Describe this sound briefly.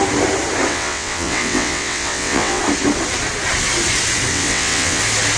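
Long-handled bristle brush scrubbing the soapy wooden side panels of a truck body: repeated swishing, rasping strokes.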